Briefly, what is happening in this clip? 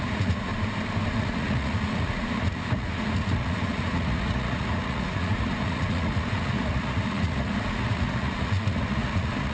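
Twin 565-horsepower engines of a Sunsation powerboat running steadily at speed, mixed with wind and water rush over the deck.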